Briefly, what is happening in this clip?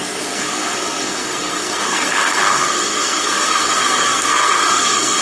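A quick run of light hammer taps on a steel plug being driven into a hole in a steel plate.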